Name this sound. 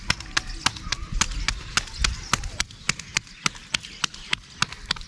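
dough slapping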